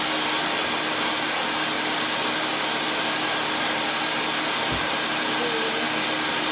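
Kitchen range hood exhaust fan running with a steady rushing whir and a faint motor hum. A soft low thump comes about four and a half seconds in.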